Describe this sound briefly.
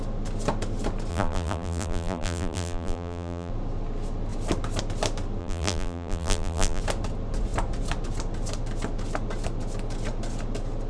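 Deck of spirit animal oracle cards being shuffled by hand: a long run of irregular light clicks and taps of card against card, over a low steady hum.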